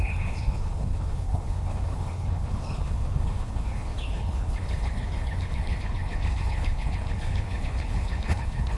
Schloßpark Buch, Berlin, Deutschland - park ambience /w Nightingale and distant traffic noise
Schloßpark Berlin Buch ambience, nightingale, young tawny owls and another nightingale in the background, as well as traffic noise from cars, suburb and freight trains.
(Sony PCM D50, DPA4060)
Berlin, Germany, 6 May 2019